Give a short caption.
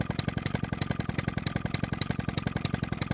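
A small air-cooled 1920s Jacobsen hit-and-miss engine running with a fast, even beat of firing strokes.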